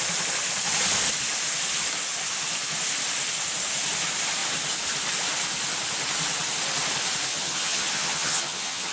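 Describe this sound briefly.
Water splashing and pouring off the buckets of a large wooden water wheel as it turns, a loud, steady splashing without a beat.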